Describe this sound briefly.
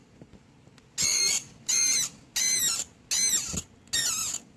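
A white feeder rodent squealing in distress as it is caught and constricted by a ball python.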